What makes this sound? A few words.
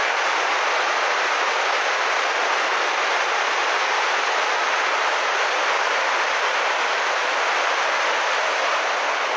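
floodwater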